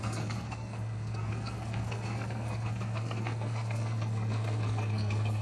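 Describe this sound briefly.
Heavy diesel earthmoving machine engine running under load.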